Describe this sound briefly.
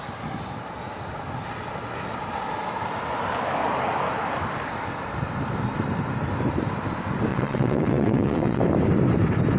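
Road traffic: cars driving round a roundabout and passing one after another, with steady tyre and engine noise.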